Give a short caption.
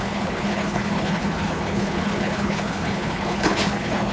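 A steady low mechanical hum, with a few faint clicks over it.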